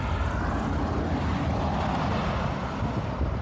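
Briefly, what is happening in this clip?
Small single-engine propeller plane flying low overhead.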